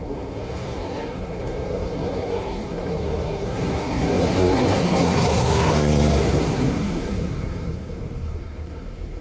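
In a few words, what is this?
motorcycle exhaust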